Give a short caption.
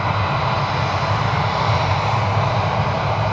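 Jet airliner engines running steadily: an even rush of noise with a few high whining tones on top.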